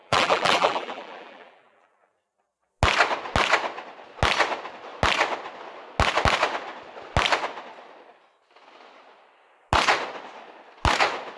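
A competitor's pistol fires about a dozen shots during an IPSC course of fire, some singly and some in quick pairs, with short pauses of one to two seconds between groups. Each shot rings off with a long trailing echo.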